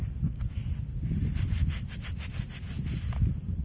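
Gloved fingers rubbing and scraping in loose, damp soil and over a small round find just dug from it, a run of short scratchy strokes, with a steady low rumble of wind on the microphone.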